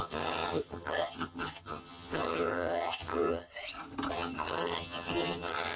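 A person gagging and coughing over and over, retching at the stench of a fouled toilet waste pump.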